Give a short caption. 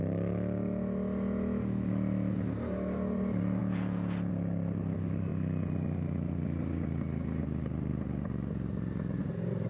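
Motorcycle engine and exhaust running hard, its pitch climbing and falling again and again as it accelerates and shifts.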